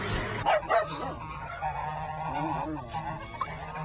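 Farmyard poultry calling: two loud calls close together just before a second in, then quieter, wavering calls.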